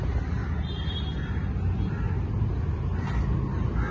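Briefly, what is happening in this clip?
Crows cawing again and again over a steady low background rumble, with a few higher bird chirps now and then.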